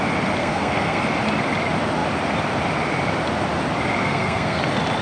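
Steady rushing noise of muddy floodwater flowing through a flooded park, with a faint high buzz repeating about once a second.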